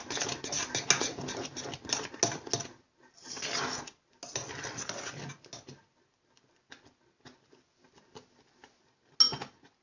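Spoon stirring thick oatmeal, scraping and clinking against a stainless steel saucepan for about six seconds. Then come sparse soft ticks, and a sharp clink near the end.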